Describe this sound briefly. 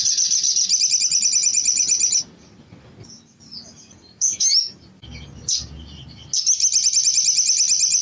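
Male olive-backed sunbird singing: soft high chirps.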